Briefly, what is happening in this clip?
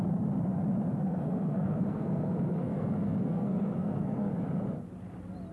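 Steady engine drone inside a small passenger aircraft's cabin, with a strong low hum.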